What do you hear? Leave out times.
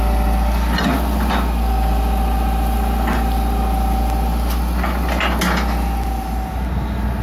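Hitachi EX120 long-arm excavator's diesel engine running steadily under load, with a steady high whine. About five groups of short, sharp clanks break in as the bucket and arm work the ground.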